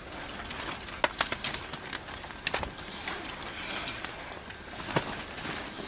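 Thin bare twigs and branches cracking and rustling as a person pushes and steps through a leafless thicket, a string of separate sharp snaps.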